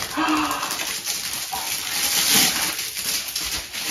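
Soft rustling and handling noise as newly unboxed binders are unwrapped and handled, with a few short, wordless vocal sounds of delight.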